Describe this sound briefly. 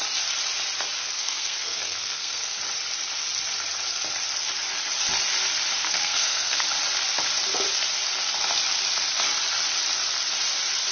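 Small turmeric-coated puti fish (pool barb) sizzling as they are dropped into hot mustard oil in a kadai.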